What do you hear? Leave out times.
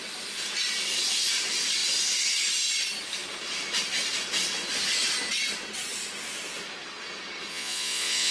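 Railroad cars rolling past on the rails, their steel wheels squealing in a continuous high-pitched screech and hiss that dips only briefly now and then.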